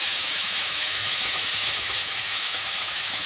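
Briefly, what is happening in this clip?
Chopped garlic and tomato frying in hot oil in a karahi: a steady sizzle that eases slightly.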